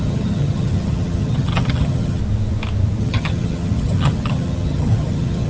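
A handful of scattered clicks from a computer keyboard and mouse as a list is selected and copied between a web page and a spreadsheet, over a steady low hum.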